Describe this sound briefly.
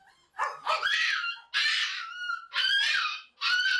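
Puppy crying: a quick run of whines.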